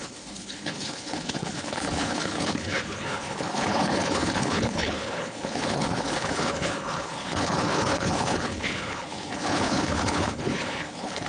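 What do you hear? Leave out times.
Paint-coated reformed gym chalk crushed and crumbled between bare hands over loose chalk powder: a steady dense crunching and crackling of many small breaks.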